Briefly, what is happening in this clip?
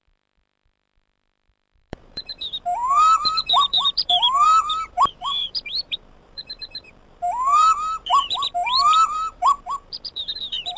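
Birdsong played back by the Amiga 500 demo.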